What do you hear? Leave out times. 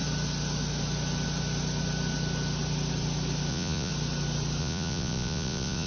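Buffalo Turbine Cyclone industrial leaf blower running steadily: a constant engine hum under a loud rush of air from its blower tube as it clears leaves from a ditch.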